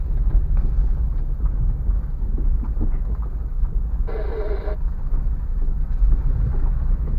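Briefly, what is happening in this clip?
Steady low rumble of a car's engine and tyres heard from inside the cabin on a slow drive over rough, broken concrete.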